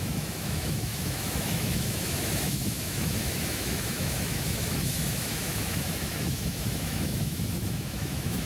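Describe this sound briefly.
Heavy ocean surf crashing and white water churning over rocks, a continuous rushing wash. Wind rumbles on the microphone underneath it.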